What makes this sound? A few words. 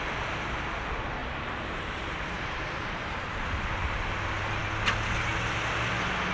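jet engine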